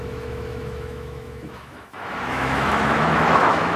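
City street traffic, swelling to a steady rush about two seconds in as a car drives up, with a low engine note beneath. Before that, a quieter low hum with a single steady held tone.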